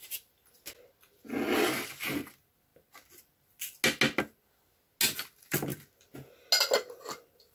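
Sharp clinks and knocks of a metal sieve and baking tray being handled on a tabletop, in an irregular string of about a dozen strokes. Before them, about one and a half seconds in, comes a brief rustle of paper.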